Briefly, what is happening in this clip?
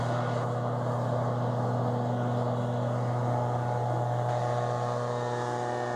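Small two-stroke engine of a backpack blower running steadily at high speed.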